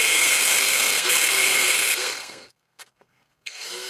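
Angle grinder with a cutoff wheel cutting through the steel bolt studs on a strut's top mount, a steady hissing whine for about two seconds that then dies away. After a short near-silent gap with one click, a fainter steady hum sets in.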